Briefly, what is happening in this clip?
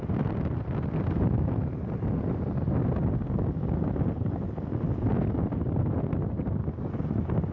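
Steady, loud wind buffeting the microphone of a phone carried on a moving scooter, a rough low rumble that rises and falls unevenly.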